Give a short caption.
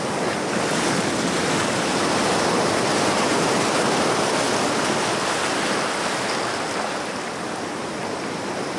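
Ocean surf.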